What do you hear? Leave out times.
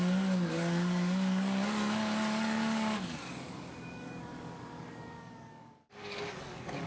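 Renault Kangoo van's swapped Mercedes OM606 inline-six turbodiesel revving up and down hard while it drifts on ice. After a sudden cut, the same engine is heard from inside the cab, held at high revs.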